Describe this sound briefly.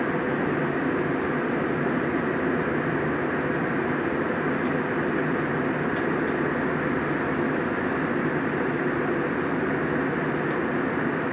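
Steady in-flight cabin noise of an airliner, heard from a window seat.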